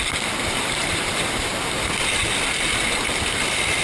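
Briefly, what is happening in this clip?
Mountain bike rolling fast down a gravel trail: a steady rush of tyre noise on loose gravel and wind over the camera.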